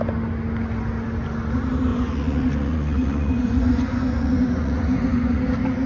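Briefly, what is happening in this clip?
A motor vehicle's engine running steadily over a low rumble.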